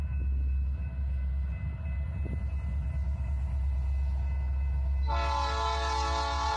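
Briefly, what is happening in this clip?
BNSF freight train's diesel locomotives running.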